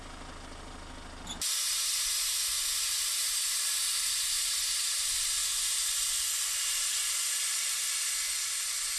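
A loud, steady hiss that starts abruptly about one and a half seconds in and holds evenly until it cuts off.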